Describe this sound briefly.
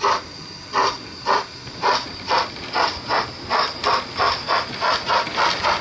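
Sound-decoder steam exhaust of a Bachmann OO-gauge GWR Dukedog (Earl class) 4-4-0 model locomotive, chuffing through its small onboard speaker as it gathers speed.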